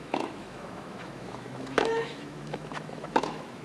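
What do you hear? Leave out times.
Tennis rally on a hardcourt.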